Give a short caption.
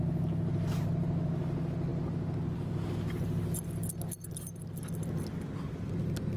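Canada geese honking now and then over a steady low hum.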